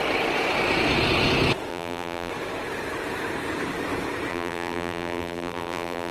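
Diesel bus engine running at low speed while the bus moves slowly, as a steady even rumble. The sound changes abruptly and grows quieter about two seconds in.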